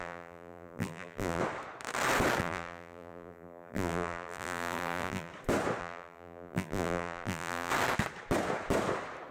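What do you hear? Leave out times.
Consumer fireworks firing shot after shot.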